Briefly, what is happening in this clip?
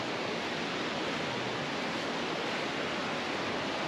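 Shallow ocean surf: a steady rush of waves washing and foaming around the shallows.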